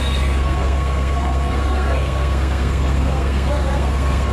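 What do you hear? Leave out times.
On-scene sound of a large building fire.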